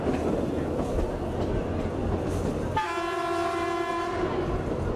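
Metre-gauge train running with a steady rumble, heard from inside a carriage. About three seconds in, the Dongfanghong 21 (DFH21) diesel locomotive's horn sounds one steady blast lasting under two seconds.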